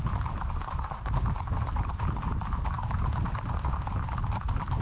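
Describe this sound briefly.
Hooves of ridden horses clip-clopping in a quick, steady patter, several horses together.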